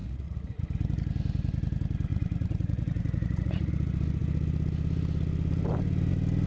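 Kawasaki Vulcan 900 Classic's V-twin engine running steadily as the motorcycle is ridden, heard from the rider's seat. The sound drops out abruptly for a moment near the end.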